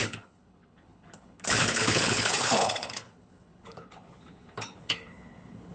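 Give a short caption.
Pneumatic impact wrench running the screw of a ball joint press, pressing a new lower ball joint into a Dana 44 steering knuckle: a couple of short bursts.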